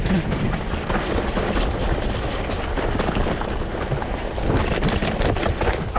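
Wind buffeting the microphone over the tyre and frame clatter of an electric mountain bike riding fast down rough trail, with a steady stream of small knocks and rattles.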